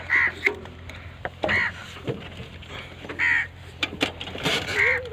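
A bird calling four times, short calls about a second and a half apart, over a low steady hum, with a few sharp clicks.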